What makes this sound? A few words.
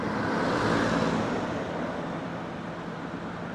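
traffic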